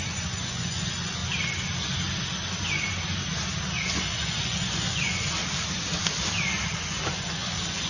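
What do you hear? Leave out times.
Steady high insect drone.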